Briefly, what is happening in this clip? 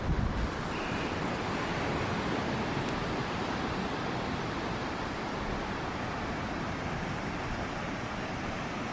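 Ocean surf breaking steadily on a beach.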